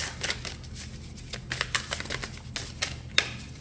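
A deck of large tarot cards being shuffled by hand: irregular soft flicks and clicks of the cards sliding against each other, with one sharper slap about three and a half seconds in.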